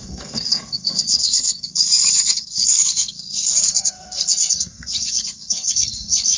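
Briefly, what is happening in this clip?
Common myna nestlings begging: rapid, high-pitched squeaky calls repeated in quick runs, the chicks calling to be fed. Low rustling and a few knocks of movement in the wooden nest box sit underneath.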